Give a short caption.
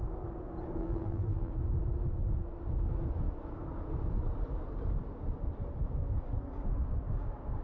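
Wind buffeting the microphone and tyre noise from a bicycle riding along a paved path. A faint steady whine runs underneath and slowly rises and falls in pitch.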